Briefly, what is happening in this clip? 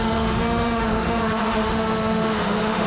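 Multirotor drone's electric motors and propellers whining steadily, heard from the drone's own camera, over a haze of rushing air.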